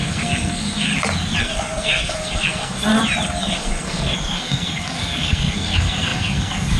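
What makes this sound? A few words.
bird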